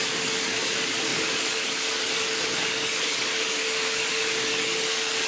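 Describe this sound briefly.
Okuma Millac 800VH 5-axis CNC machining center running as its head and pallet move: a steady hiss over a humming tone.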